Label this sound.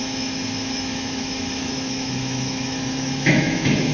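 machine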